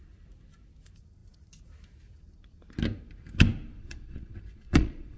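A plastic plug adapter being handled and pushed into a wall socket: three sharp clicks and knocks, the first about three seconds in and the last near the end.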